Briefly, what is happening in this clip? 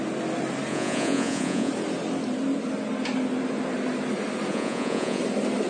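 An engine running steadily, with a few faint clicks.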